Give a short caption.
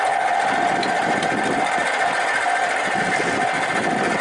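Japanese level-crossing warning bell ringing in a fast, even repeat while the barriers are down.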